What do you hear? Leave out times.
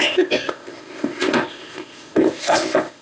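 Scattered knocks and clicks of small objects being handled and set down on a tabletop.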